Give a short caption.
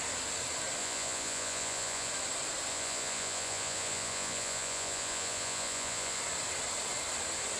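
Large fountain's water pouring and splashing in a steady, unbroken rush.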